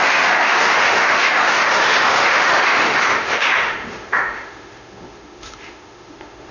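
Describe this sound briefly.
Congregation applauding.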